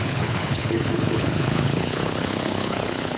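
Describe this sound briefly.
A motor vehicle's engine running close by over the steady background noise of a roadside market.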